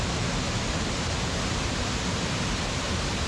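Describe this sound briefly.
Steady, loud rush of water at Caney Creek Falls, a dense even hiss that does not change.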